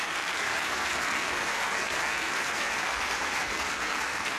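Large seated audience applauding, many hands clapping steadily.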